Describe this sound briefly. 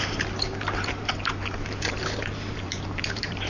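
Mouth sounds of several people eating soft ice cream off spoons close to the microphone: many short wet clicks and smacks of lips and tongue, over a steady low hum.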